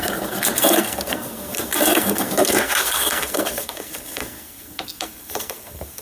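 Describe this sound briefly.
Pfaff Quilt Expression 4.2 sewing machine stitching a seam through a folded faux-leather strap, running in short stop-start spurts.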